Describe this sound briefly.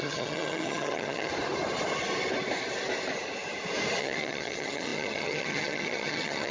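Alstom Comeng electric train pulling away, its wheels clicking over the rail joints and its motors whining as it moves off and draws away.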